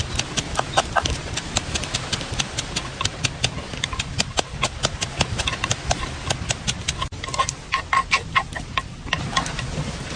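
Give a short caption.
Wooden pestle pounding ingredients in a large wooden mortar.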